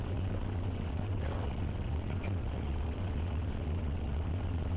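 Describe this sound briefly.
Cessna 150's Continental O-200 four-cylinder engine and two-blade propeller running at a steady power setting, a constant deep drone.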